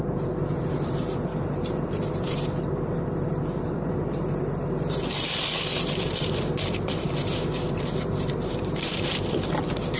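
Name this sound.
paper crinkling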